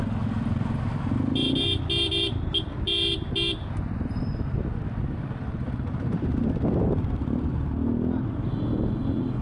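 Motorcycle engines and road noise while riding in traffic. A vehicle horn beeps in a quick series of about five short honks about one and a half seconds in, and honks once more near the end.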